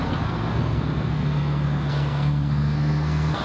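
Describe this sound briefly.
Street traffic and idling vehicle engines, a steady low hum with road noise.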